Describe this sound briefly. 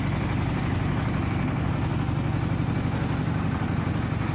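Diesel engine of a concrete mixer with a built-in lift hoist, running steadily under load.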